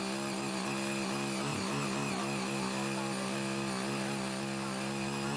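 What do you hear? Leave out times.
The small petrol engine of a CY80 walk-behind power tiller running steadily under load while its rotary tines till the soil.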